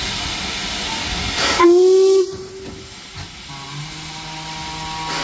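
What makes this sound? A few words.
steam locomotive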